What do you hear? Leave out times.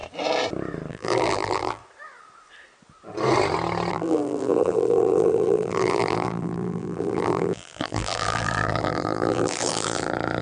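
Lioness roaring.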